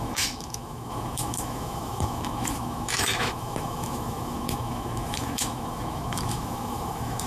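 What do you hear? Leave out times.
Small plastic building bricks clicking and snapping together as they are pressed on and handled, in scattered sharp clicks with a few louder snaps.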